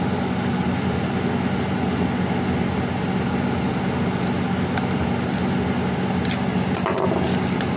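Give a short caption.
Steady low hum of room noise, with a few sharp clicks and small ticks as a precision screwdriver and the plastic mouse case are handled while the case screws are driven back in.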